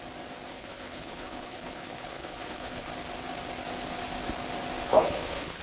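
Electric motor of a continuous passive motion (CPM) knee splint humming steadily as it slowly bends the knee, then stopping shortly before the end.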